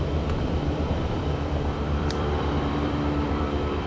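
Fishing reel being cranked fast to retrieve a small minnow lure, a steady whirring hum, with a single sharp click about two seconds in.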